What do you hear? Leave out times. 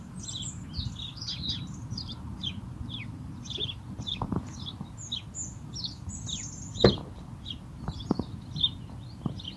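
Small birds chirping continuously, many short quick chirps overlapping, over a low steady rumble. A few sharp knocks stand out.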